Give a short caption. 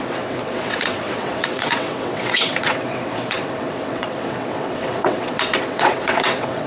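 Short, sharp clicks and taps of a small screwdriver and metal lens parts being worked and handled while a Sigma 500mm f4.5 telephoto lens is taken apart.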